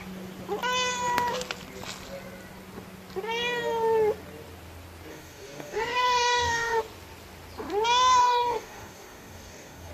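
Tabby-and-white domestic cat meowing four times, each meow about a second long and gently rising then falling in pitch, a couple of seconds apart.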